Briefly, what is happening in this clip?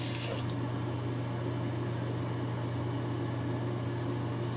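Gillette ProGlide Power razor's battery vibration motor humming steadily.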